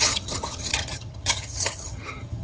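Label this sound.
paper handling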